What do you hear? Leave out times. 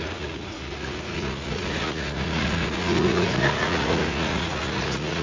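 Close-miked eating.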